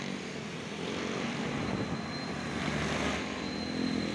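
Steady rush of wind on the microphone of a moving rider, mixed with the running engines of the surrounding street traffic: motorcycles and a motorized tricycle.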